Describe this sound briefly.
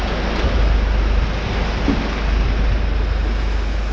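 Ambulance stretcher being wheeled along, a steady rumbling clatter of wheels and frame handled close to the microphone.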